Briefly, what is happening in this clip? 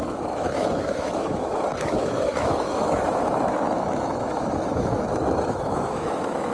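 Skateboard wheels rolling on rough, cracked asphalt down a hill: a loud, continuous rolling rumble, with a few knocks as the wheels cross cracks.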